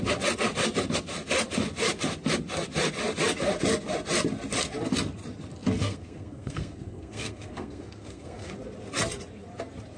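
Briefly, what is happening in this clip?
Hand saw cutting through a thick green bamboo stalk in fast back-and-forth strokes.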